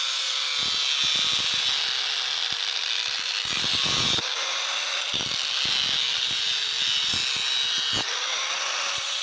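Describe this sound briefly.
A power tool working the steel of a saw blade runs loud and steady.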